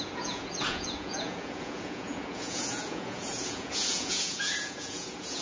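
Grass broom sweeping a tiled floor: dry swishing strokes, about two a second, louder from a couple of seconds in.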